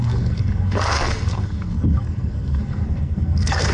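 Water splashing at the surface beside a boat, in two short bursts about a second in and near the end, over a steady low rumble.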